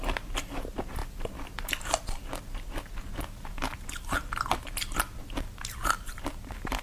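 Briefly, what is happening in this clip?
Close-miked biting and chewing. First comes the soft eating of a watermelon-slice-shaped dessert.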